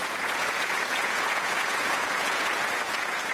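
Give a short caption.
Kitchen tap running into the sink for hand-washing.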